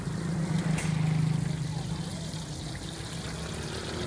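Shrimp fritters deep-frying in a wok of oil, with a fine sizzling hiss, over a low steady rumble that swells about a second in. A single sharp click comes about a second in, and faint voices are in the background.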